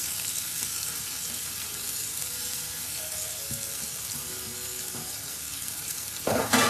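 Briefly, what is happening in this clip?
Sliced onions frying in hot ghee in a metal pot, a steady sizzle, while a metal ladle stirs them and clicks against the pot now and then.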